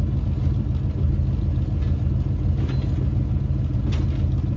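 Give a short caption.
1968 Dodge D300 tow truck's engine running steadily, with a few light clicks.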